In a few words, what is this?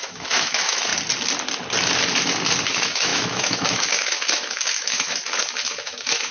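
plastic packaging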